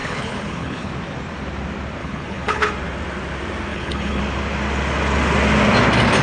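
Trucks passing close by on a busy road, their engine drone building to its loudest near the end as a flatbed trailer truck goes past. A short horn toot sounds once about two and a half seconds in.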